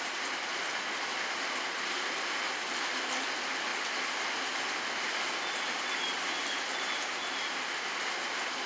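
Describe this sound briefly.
Steady rain falling.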